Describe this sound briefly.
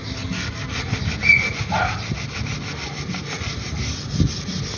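Steel wire brush scrubbing rust off a motorcycle drive chain wet with gasoline: a fast, steady run of rasping strokes.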